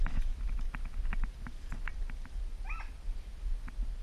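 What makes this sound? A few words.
hound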